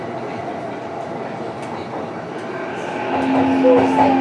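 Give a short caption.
Running noise heard inside a JR East E233-7000 series electric multiple unit motor car as it travels along the line.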